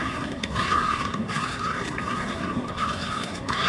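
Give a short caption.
Metal spoon stirring milk and brown sugar in a small stainless steel saucepan, scraping and rubbing against the pan bottom in repeated, irregular strokes while the sugar dissolves into the warming milk.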